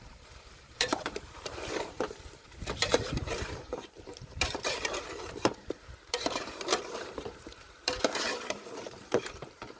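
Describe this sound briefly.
Metal spoon stirring and scraping chicken pieces in an aluminium pot, with repeated clinks against the pot and the sizzle of the meat frying in tomato paste.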